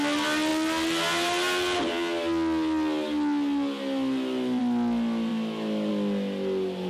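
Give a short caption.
Kawasaki Ninja H2's supercharged inline-four pulling on a chassis dyno.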